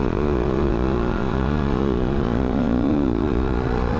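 KTM RC 390's single-cylinder engine pulling under acceleration, its pitch rising slowly and steadily through one gear.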